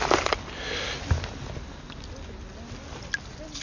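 Handling of a wet landing net and a freshly caught chub at the water's edge: rustling and sloshing of the mesh with water splashing and dripping, a few clicks early on and a single knock about a second in, then quieter handling.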